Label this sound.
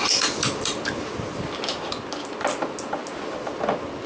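clicks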